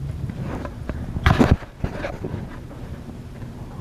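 A short burst of knocking and rubbing about one and a half seconds in, ending in one sharp loud knock, then a few softer knocks: handling noise from the recording phone as it is moved.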